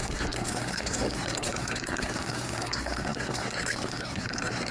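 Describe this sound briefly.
Spring water trickling from a mossy rock into a pond, a thin stream splashing steadily onto the water's surface.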